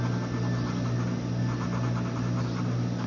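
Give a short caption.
Colored pencil scratching rapidly back and forth on paper while shading.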